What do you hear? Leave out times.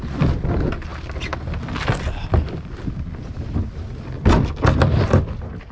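Irregular knocks, bumps and rubbing of a kayak being handled and shifted by its cockpit rim, over a low rumble.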